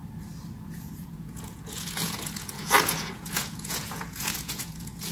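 Clear plastic bag crinkling as it is handled around a flat plaque, in a run of short rustles that begin a little before halfway through. A faint steady hum sits under it.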